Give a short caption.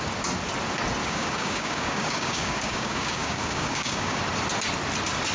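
Heavy rain pouring steadily.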